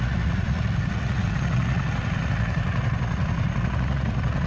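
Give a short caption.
Boeing CH-47F Chinook tandem-rotor helicopter running on the ground as it taxis: its rotor blades beat in a rapid, steady chop under the even whine of its two turboshaft engines.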